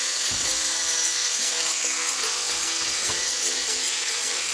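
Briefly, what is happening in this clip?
Power tool cutting a stainless steel sheet: a steady, loud whine with a high hiss.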